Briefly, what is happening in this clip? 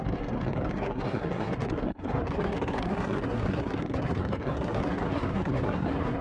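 Steady rush of wind buffeting the microphone on a moving car at road speed.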